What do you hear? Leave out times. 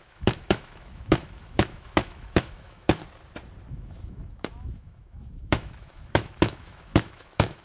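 Senatore Fireworks daytime aerial shells bursting overhead.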